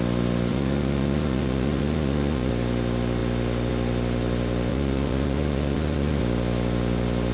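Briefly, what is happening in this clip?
Steady, unchanging low electrical hum with a buzzing edge, the background noise of a silent home-movie film transfer with no sound from the scene itself.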